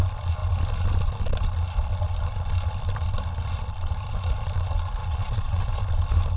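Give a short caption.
Mountain bike ride heard on a body- or bike-mounted camera: wind buffeting the microphone as a steady low rumble, with the bike's clicks and rattles over rough trail a few times.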